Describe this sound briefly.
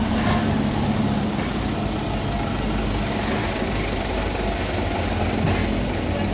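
Komatsu PC75 excavator's diesel engine running steadily under load.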